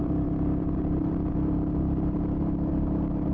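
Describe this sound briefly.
Yamaha Virago XV250 V-twin motorcycle engine running steadily at cruising speed through a non-stock aftermarket exhaust.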